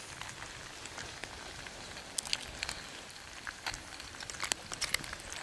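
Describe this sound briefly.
Pot of pasta in tomato and mince sauce simmering on a camp stove, with scattered pops and crackles.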